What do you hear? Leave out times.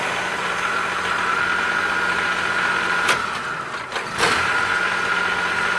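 Vanguard three-cylinder diesel engine of a Toro Z-Master zero-turn mower running steadily.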